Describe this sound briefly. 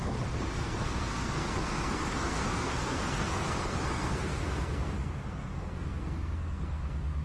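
Bay boat under way: a loud rush of wind and water over the steady drone of its outboard engine.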